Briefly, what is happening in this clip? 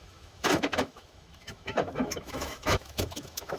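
Ratchet tie-down straps being released and unhooked from a car trailer: several clusters of sharp metal clicks, clacks and rattles.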